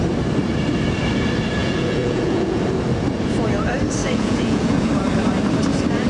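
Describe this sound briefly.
Avanti West Coast Class 390 Pendolino electric train running past along the platform.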